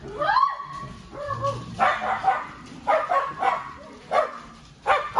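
Dogs barking and yipping again and again in short sharp calls, with a rising whine about half a second in.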